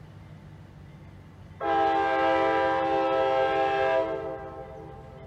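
Diesel locomotive air horn sounding one long blast, a chord of several notes. It starts abruptly about one and a half seconds in, holds for about two and a half seconds, then fades. A low steady rumble runs underneath.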